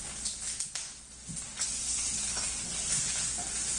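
Turkey bacon sizzling in a frying pan as it is turned with a spatula, with a few light ticks of the spatula against the pan.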